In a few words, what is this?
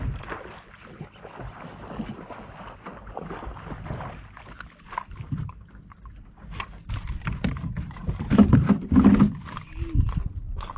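fish splashing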